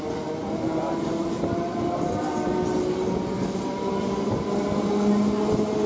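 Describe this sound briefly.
Electric multiple-unit local train gathering speed: its traction motors whine in several tones that climb slowly and steadily in pitch, over the rumble of the wheels and a clatter of rail joints.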